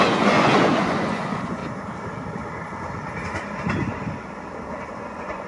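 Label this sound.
train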